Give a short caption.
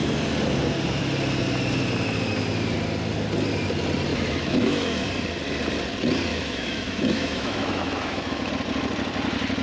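Twin-cylinder adventure motorcycle engine under way on a trail, its revs climbing and dropping again and again as it is ridden through the gears.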